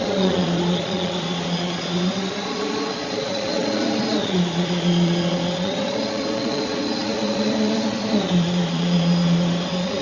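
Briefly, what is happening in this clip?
Prolux X8 Elite backpack vacuum with its EBK360 power nozzle running over carpet.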